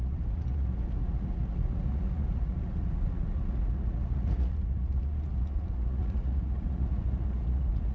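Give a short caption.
Inside the cab of a 1990 Toyota Land Cruiser FJ62 on the move: its inline-six engine running steadily under a low road rumble.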